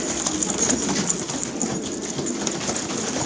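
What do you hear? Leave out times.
Domestic pigeons cooing, with short bursts of wing flapping among them.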